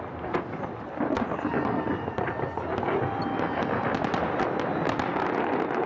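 Fireworks display: aerial shells bursting one after another over dense crackling, a continuous volley that gets louder and busier about a second in.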